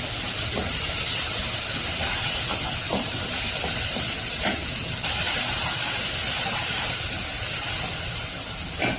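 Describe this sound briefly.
Chopped onions, curry leaves and ginger-garlic paste sizzling in hot oil in a non-stick pan as they are sautéed. A steady frying hiss is broken by the scrape of a wooden spatula stirring them, with a few sharp knocks of the spatula against the pan.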